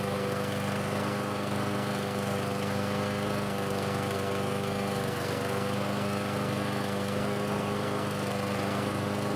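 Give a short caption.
Briggs & Stratton single-cylinder four-stroke lawnmower engine running steadily at speed, freshly started after sitting unused for years.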